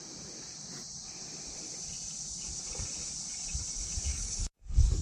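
Steady high chirring of crickets, with faint pouring as diesel runs from a jerry can into a mini excavator's fuel tank, slowly growing louder. The sound cuts out abruptly near the end.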